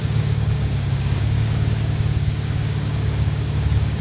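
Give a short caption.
Motorboat engine running steadily at speed with a constant low hum, over the rush of water spray and wind.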